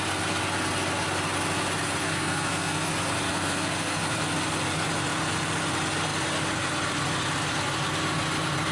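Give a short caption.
Versatile 2180 tractor's diesel engine running steadily while it pulls a four-row potato digger through the field.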